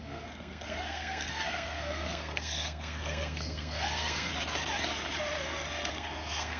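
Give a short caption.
Indistinct background voices of people talking over a steady low rumble, with scattered clicks and knocks.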